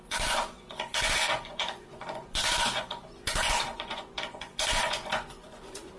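Wood chisel pushed by hand into a mortise slot in a wooden door edge, scraping and prying out wood chips in about five strokes a second apart, then going quiet for the last couple of seconds.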